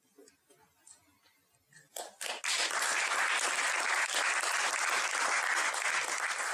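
Audience applauding at the close of a talk: a few first claps about two seconds in, then steady clapping from many hands, tailing off near the end.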